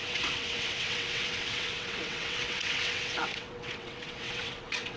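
Paper strips sliding and rubbing against each other and the paper sheet as they are pulled up through a slit, a steady papery hiss with a few light taps. It breaks off briefly near the end. A faint steady hum runs underneath.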